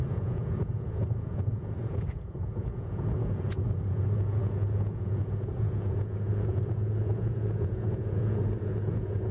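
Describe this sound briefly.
A car driving at highway speed, heard from inside the cabin: a steady low rumble of road and engine noise.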